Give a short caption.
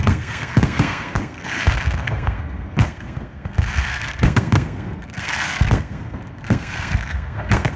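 Aerial firework display.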